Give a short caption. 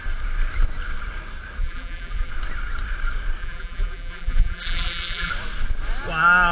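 Fishing reel being cranked on a boat at sea, under a steady low rumble of wind and water on the microphone.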